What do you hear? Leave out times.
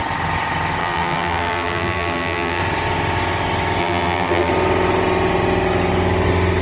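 Motorboat's diesel engine running steadily under way, a continuous low drone.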